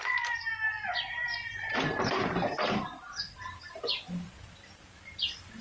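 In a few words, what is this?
rooster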